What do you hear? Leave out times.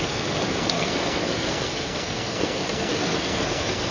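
Heavy thunderstorm rain pouring onto pavement and vegetation in gusty wind, a steady dense hiss with several swells.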